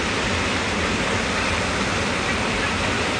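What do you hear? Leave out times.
Steady rushing of flowing river water, an even unbroken hiss.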